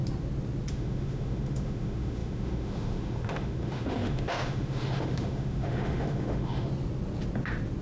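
Scattered light clicks and knocks of small quadcopter frame plates being handled and fitted together during reassembly, the loudest about four seconds in and again near the end, over a steady low hum.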